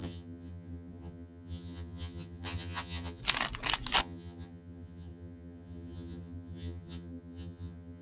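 Hockey cards being flipped through by hand: scattered soft ticks as cards slide off the stack, with a louder burst of rustling handling about two to four seconds in.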